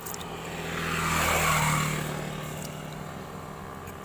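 A motor engine passing by: a steady engine hum and rushing noise swelling to a peak about one and a half seconds in, then slowly fading away.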